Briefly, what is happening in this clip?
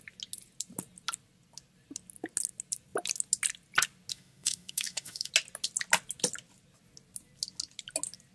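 Water sloshing and splashing inside a plastic water bottle being shaken, a dense, irregular run of splashes and sharp clicks.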